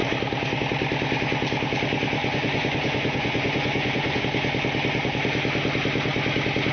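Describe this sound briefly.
Single-cylinder Chinese horizontal diesel engine running steadily with an even, rapid firing beat.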